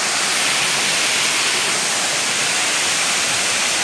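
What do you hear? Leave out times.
Waterfall pouring down a rock face into a plunge pool.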